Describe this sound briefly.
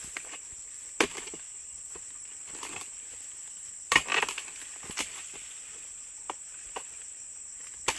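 Footsteps rustling through grass.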